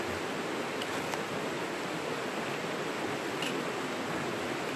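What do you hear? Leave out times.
Steady rush of stream water running over rocks, with a few faint clicks.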